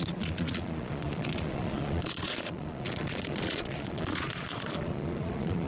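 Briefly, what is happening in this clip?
Food-prep sounds: a metal spoon clinking and scraping in ceramic bowls, and a knife scraping a soft spread across crunchy toasted bread. They come as a string of separate clicks, crackles and scrapes with short noisy stretches between them.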